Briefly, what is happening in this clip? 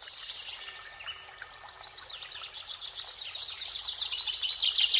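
Baya weaver calling.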